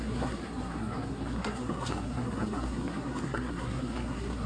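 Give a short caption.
A pot of sancocho stew at a rolling boil: steady bubbling with many small irregular pops.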